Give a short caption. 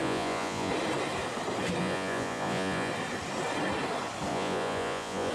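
Container freight train hauled by an EF66 electric locomotive passing close by, the wheels of its long string of container wagons clacking over the rail joints in a continuous run of clicks.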